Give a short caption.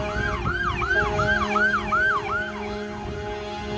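Semi-truck air horns blaring in long held tones.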